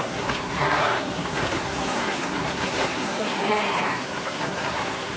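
Wildebeest herd swimming across a river: continuous splashing and churning of water, with short bleating calls from the animals breaking through several times.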